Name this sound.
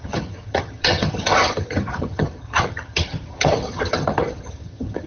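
spatula stirring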